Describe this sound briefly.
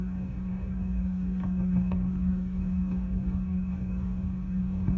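A steady low hum, with a few faint light ticks of a pointed pick working at the holes of a plastic resin mold.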